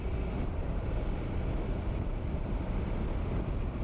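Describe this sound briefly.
Honda NC750X motorcycle riding at highway speed: heavy wind rush on the microphone over the steady drone of its parallel-twin engine.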